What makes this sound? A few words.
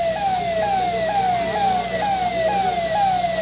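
siren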